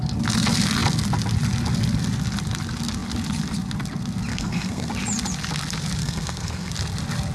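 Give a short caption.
Power wheelchair tyres and walking footsteps crunching on a gravel path, with a few short bird chirps.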